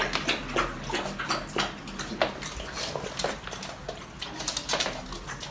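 Young Dogo Argentino moving about on a laminate floor and newspaper: faint, irregular light taps and rustles of its paws and claws, several a second.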